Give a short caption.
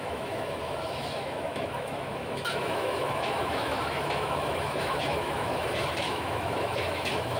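Fried rice being stir-fried in a wok: a steady burner and frying noise, with irregular metal clanks of the spatula against the wok.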